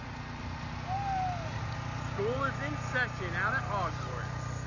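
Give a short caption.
Engines of slow-moving parade vehicles running with a steady low hum, while many spectators' voices call out and chatter over it.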